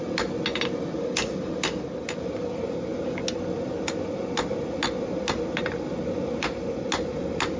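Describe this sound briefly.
Hand hammer blows on a red-hot bar of 1084 steel lying on the anvil face, drawing out the handle section behind a fuller mark.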